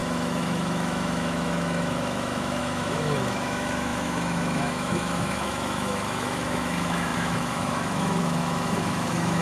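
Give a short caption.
An engine aboard a fishing boat running steadily: a continuous hum at an even pitch and level.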